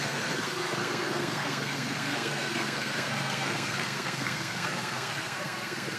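Steady background hiss with a faint low hum, no distinct calls or impacts.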